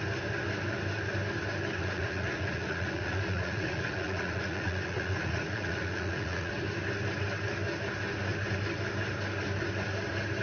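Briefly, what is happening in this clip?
A steady machine hum with a faint, constant higher tone, unchanging throughout, with no distinct clicks or knocks standing out.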